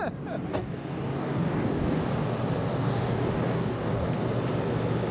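A 1995 Ford F-150's 5.0-litre V8 idling steadily just after being jump-started from a portable jump starter. There is a single sharp knock under a second in.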